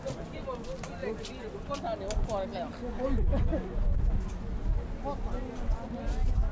Soundscapes > Urban
LNDN SOUNDS 037
Recordings from near a street market stall in a mostly Indian / Bangladeshi neighborhood of London. Quite noisy and chaotic. Unprocessed sound, captured with a Zoom H6
bustling, city, london, market, neighbourhood